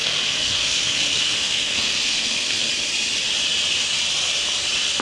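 Steady hiss of water streaming onto a freshly planted potted tomato plant as it is watered, with a brief click about five seconds in.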